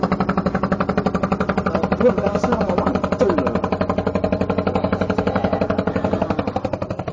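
An engine running steadily with a rapid, even thudding beat, easing off a little near the end.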